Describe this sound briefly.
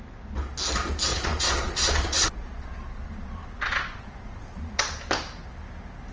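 Ratchet wrench clicking in short runs with pauses between, as the bolts holding the servo cover bracket under a motorcycle seat are backed out, over a steady low hum.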